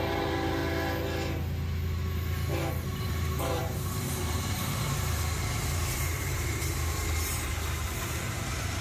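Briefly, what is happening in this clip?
Freight-train locomotive horn.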